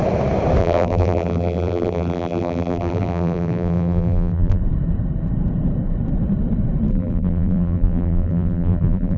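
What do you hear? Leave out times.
Motorcycle riding in city traffic heard through a bike-mounted action camera: heavy wind rumble on the microphone with engine and traffic noise beneath.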